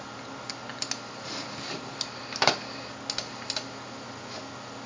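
A computer mouse being clicked: a handful of short, sharp clicks, several in quick pairs like double-clicks, the loudest about halfway, over quiet room tone.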